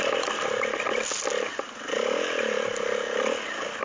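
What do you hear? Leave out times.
A small vehicle's engine runs as it is driven over a snowy trail.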